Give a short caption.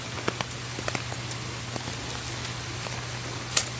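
Rain pattering steadily on a silnylon rain-poncho tarp overhead, with many scattered sharp ticks of drops.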